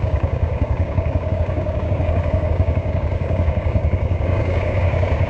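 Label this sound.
engine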